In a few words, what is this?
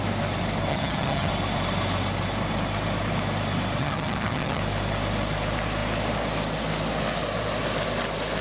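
truck engine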